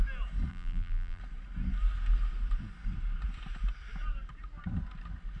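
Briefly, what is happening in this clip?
Hockey skates striding and scraping over outdoor rink ice, in uneven swishes, over a low rumble of wind on the microphone.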